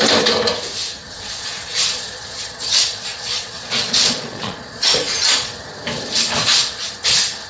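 Short scrapes and clatters of kitchen utensils: a wooden spatula stirring thick glutinous rice cooked in coconut milk and sugar in a metal wok, loudest at the start, then scattered brief knocks and scrapes.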